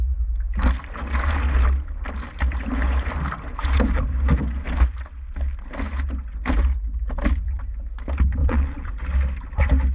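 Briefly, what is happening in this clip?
Water rushing and splashing against the nose of a stand-up paddleboard as it rides and is paddled through surf, heard close up from a camera on the board, with a heavy rumble of wind on the microphone.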